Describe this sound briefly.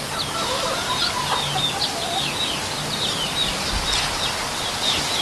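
Backyard chickens: many short, high, falling chirps repeating throughout.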